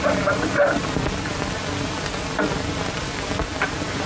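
Steady hiss of an old 1930s film soundtrack, with a few faint clicks scattered through it.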